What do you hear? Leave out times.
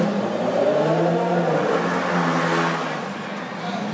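Demolition derby cars' engines revving over the arena noise, the pitch rising and falling several times as the cars drive at one another.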